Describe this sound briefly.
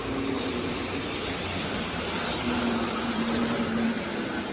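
Small electric motor of a Lionel O-gauge lift bridge whirring steadily as it lowers the bridge span, mixed with the hum and rumble of a model train running on the tracks.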